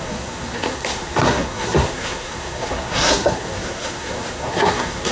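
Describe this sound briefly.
Scattered knocks, clunks and scrapes of hands working the battery tray out of a car's engine bay.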